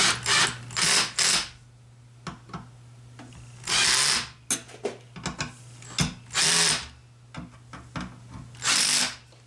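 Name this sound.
power screwdriver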